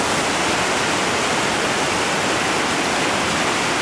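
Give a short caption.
Whitewater rapids rushing: a loud, steady roar of turbulent river water pouring over rocks and through a hole.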